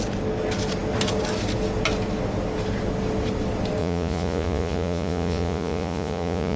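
Fingers pressing tart dough into small foil tart tins, with scattered light crinkles and taps of the foil. Under it runs a steady machine hum with a constant mid-pitched tone.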